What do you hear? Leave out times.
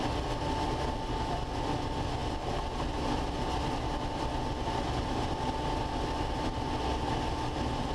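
Combine harvester running steadily while cutting standing corn, with a constant machinery hum and a steady high-pitched whine over it.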